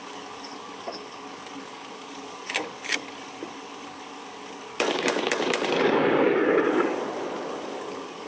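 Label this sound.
machine gun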